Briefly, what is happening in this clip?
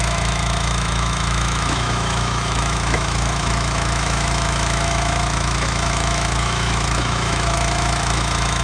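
Kellfri ATV backhoe's engine running steadily while it digs.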